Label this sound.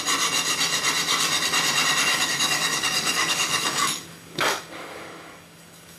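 file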